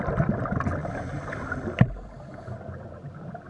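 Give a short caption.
Scuba regulator exhaust bubbles rushing out in long bursts, broken by short pauses for the diver's inhalations, heard underwater through the camera housing.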